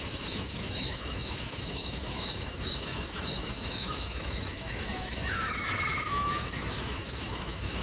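Steady high-pitched insect chorus, like crickets trilling without a break, with one faint falling whistle about five seconds in.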